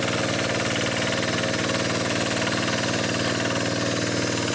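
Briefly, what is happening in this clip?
Kubota single-cylinder diesel engine of a Quick two-wheel rotary hand tractor running steadily under load as the tractor works through the paddy.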